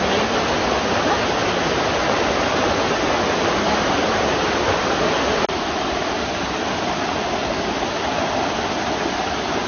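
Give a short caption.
Small waterfall cascading over rock steps into a natural pool.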